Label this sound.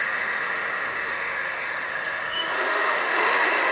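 truck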